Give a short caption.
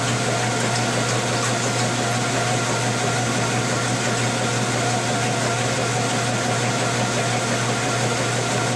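Whirlpool top-loading washing machine running steadily: an even motor hum under a wash of noise, with no change in pace.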